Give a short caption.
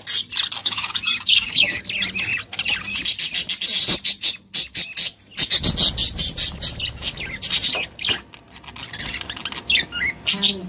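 Budgerigar chicks squawking.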